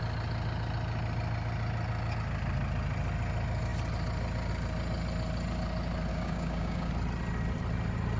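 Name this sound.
tractor engine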